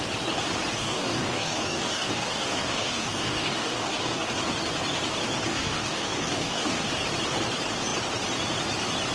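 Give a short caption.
Plasser & Theurer PM 1000 URM track machine working: a steady, unbroken hissing and grinding noise from its conveyors and the gravel pouring out of its chutes, strongest at the high end.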